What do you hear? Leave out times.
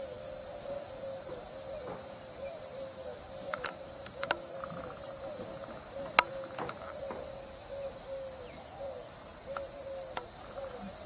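Steady, high-pitched chorus of insects.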